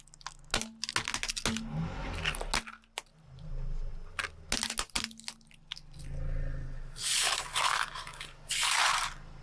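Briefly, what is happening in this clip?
A car tyre rolling over and crushing things on concrete: first a long crunch of a plastic bag packed with puffed corn snacks.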